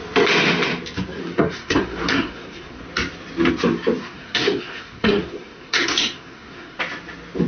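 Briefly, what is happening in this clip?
Loose wooden strips knocking, clacking and scraping on a laminate panel as they are set down and shifted by hand: a string of irregular sharp knocks with a few short slides between them.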